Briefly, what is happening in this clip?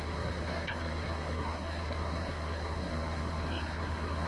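Gasoline engine of a Bantam truck crane idling steadily with a low, even rumble.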